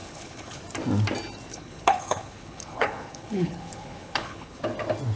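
Wooden spatula stirring watery mutton bone curry in an aluminium pressure cooker. It gives several separate scraping strokes and a few sharp knocks against the metal pot.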